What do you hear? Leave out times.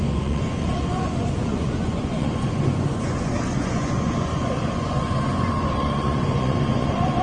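Steady rumble of idling vehicle engines with a constant hum, and scattered voices in the background.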